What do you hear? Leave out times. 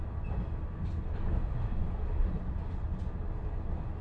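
Inside a JR KiHa 110-series diesel railcar on the move.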